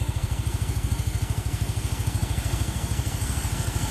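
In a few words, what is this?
motorbike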